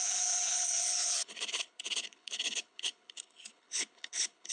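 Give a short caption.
A Dremel rotary tool with a cut-off wheel cutting plastic mounting tabs off a car air-vent housing.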